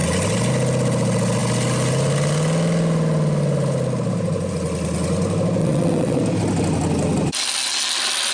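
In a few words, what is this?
buggy engine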